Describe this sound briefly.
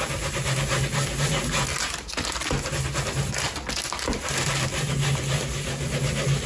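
Baren rubbed in repeated strokes over the back of printing paper on an inked woodblock, a continuous scratchy rubbing that presses the paper onto the ink to take the impression.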